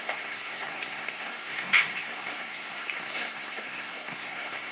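Potato pieces deep-frying in hot oil: a steady sizzling hiss with small crackles, and one sharper pop about two seconds in.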